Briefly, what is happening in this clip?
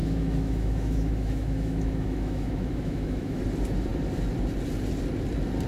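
Car cabin noise while driving on wet roads: a steady low rumble of engine and tyres heard from inside the car.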